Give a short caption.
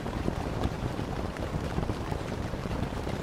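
Steady rain falling on a tent: a dense, even wash of countless small drop impacts, fuller in the low end, that holds at one level throughout.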